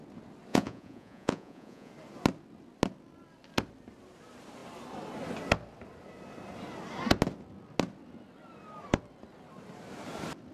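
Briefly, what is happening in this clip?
Aerial fireworks display.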